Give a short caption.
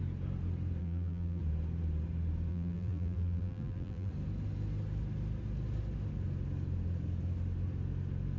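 City bus engine running, heard from inside the bus.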